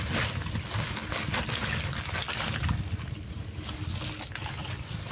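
Tamarind pods poured out of a woven plastic sack onto a plastic sheet and spread by hand: crinkling of the plastic sack and sheet and the dry rattle of pods tumbling against each other.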